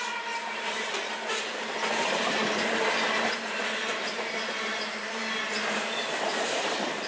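Covered hopper cars of a potash unit train rolling past close by: a steady rumble of steel wheels on rail with repeated clicks over rail joints, louder about one and a half to two and a half seconds in and again near the end.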